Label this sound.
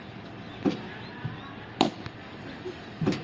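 bowling machine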